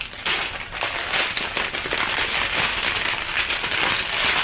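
Crinkling of a strip of small clear plastic zip-lock bags holding diamond-painting drills as it is handled, a continuous run of small irregular crackles.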